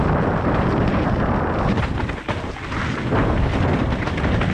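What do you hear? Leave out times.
Mountain bike ridden along a trail, heard from a helmet-mounted camera.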